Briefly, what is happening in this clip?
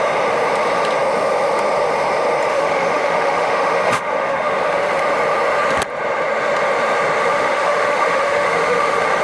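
Loud, steady hum and rush of a running machine.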